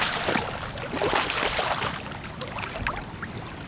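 Water splashing in the shallows: rubber boots wading and a released ray splashing at the surface as it swims off. There is a run of short splashes, the sharpest about one and a half seconds in.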